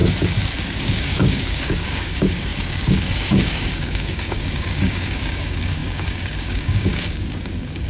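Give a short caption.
Eggplant omelette sizzling in a hot nonstick frying pan, with a silicone spatula scraping and knocking against the pan several times as pieces are lifted out.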